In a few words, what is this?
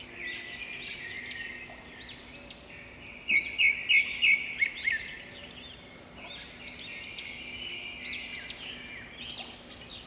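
bird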